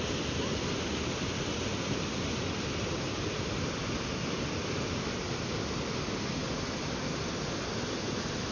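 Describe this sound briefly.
Wind blowing over a phone's microphone.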